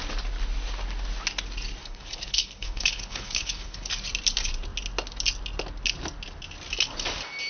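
Irregular crunching and crackling over a low rumble. The rumble cuts off suddenly about seven and a half seconds in.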